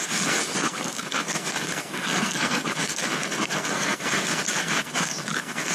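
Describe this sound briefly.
A horse's hooves going through dry fallen leaves on a woodland track, with an uneven crunching and rustling of leaves and tack.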